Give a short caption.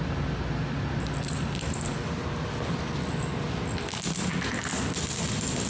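A small hard toy ball clattering and rolling on a tile floor as a kitten bats at it. It comes in short bursts.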